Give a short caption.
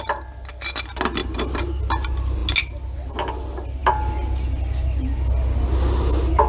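Steel transmission gears clinking against each other and against the splined shaft as they are handled and slid into place: a scattering of sharp metallic clinks with a brief ring.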